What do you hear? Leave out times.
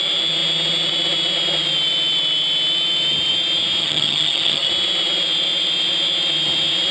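Quadcopter's four electric motors and propellers whining, heard from the camera on board.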